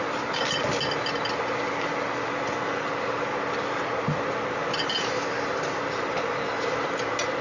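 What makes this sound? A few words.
whisk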